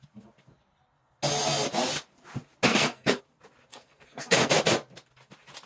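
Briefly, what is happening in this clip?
Irregular knocks and short bursts of tool and handling noise from fitting a wooden filler strip to a wardrobe cabinet.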